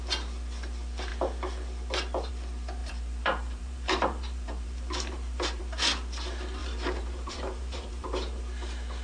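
Screwdriver loosening the saw-nut screws in a handsaw's wooden handle: scattered small clicks, ticks and scrapes of metal on metal and wood, over a low steady hum.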